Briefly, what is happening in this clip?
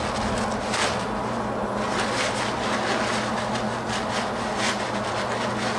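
Paper towel rustling and crinkling as small metal spindle parts are wiped clean by hand, with a couple of sharper crinkles, over a low steady hum.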